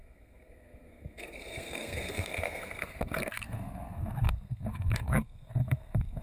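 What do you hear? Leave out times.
Water sloshing and splashing around a small boat.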